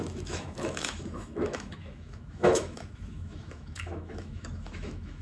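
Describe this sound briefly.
Close-up mouth sounds of eating steamed crab: biting into a piece of crab body and chewing, with scattered crunches and crackles of shell.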